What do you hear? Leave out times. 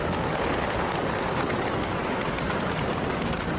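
A large fire burning at the Beirut port, heard through a phone's microphone: a loud, steady rush of noise with dense, rapid crackling pops throughout.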